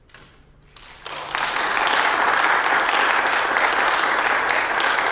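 Audience applause: a moment of hush with a few stray claps, then the whole hall clapping from about a second in, dense and steady.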